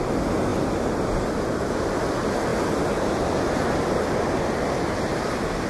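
Storm wind and breaking surf, a steady rushing noise, with wind buffeting the microphone.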